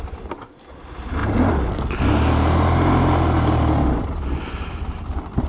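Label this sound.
ATV engine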